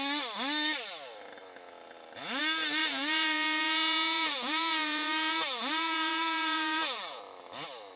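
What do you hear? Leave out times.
Large two-stroke chainsaw with a long bar cutting into the trunk of a huge conifer.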